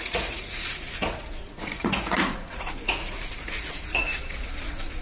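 Plastic bubble-wrap pouch crinkling and rustling as a phone is handled inside it, with several sharp clicks and knocks, the loudest about two and a half seconds in.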